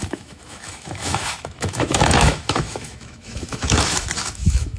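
Plastic rice packet crinkling and rustling as it is handled and opened, in irregular bursts that are loudest about two seconds in.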